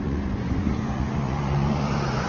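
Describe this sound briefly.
Road traffic on a multi-lane city road, a steady low rumble with held low engine hums.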